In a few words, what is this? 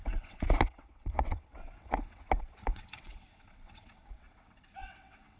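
hockey stick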